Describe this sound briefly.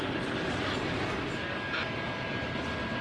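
Double-stack intermodal freight cars rolling past close by.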